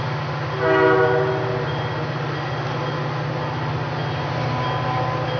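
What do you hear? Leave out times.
Approaching freight train's EMD diesel locomotives, their low engine drone growing steadily louder. The locomotive air horn sounds a chord in three blasts.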